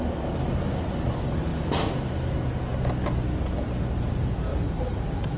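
Small motorbike's engine running at low speed as it rolls off slowly, a steady low rumble. A short, sharp hiss comes about one and a half seconds in.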